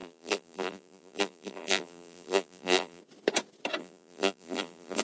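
Car scissor jack being cranked down by hand under the weight of a heavy cabinet: a steady run of short metallic clicks and rasps, about two or three a second, from the turning crank handle and screw.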